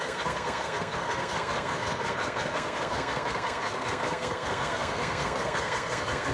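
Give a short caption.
Single-cylinder diesel engine of a homemade farm truck (mobil grandong) running steadily with a fast, even knock as the loaded truck drives.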